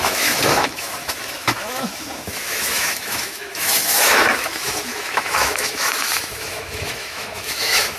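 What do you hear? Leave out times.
Cavers crawling through a low, rocky crawlway: irregular scraping and shuffling of bodies, gloves and boots over gritty rock and loose stones, with small knocks of stone and gear.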